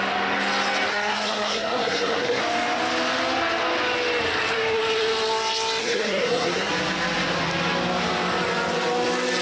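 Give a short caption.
Racing car engines running hard on a circuit, several at once, their notes climbing in steps as they rev up through the gears.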